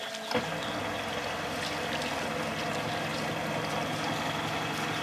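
Two-stroke engine of a Kawasaki stand-up Jet Ski catching with a sudden start about half a second in, then running steadily at idle on the water.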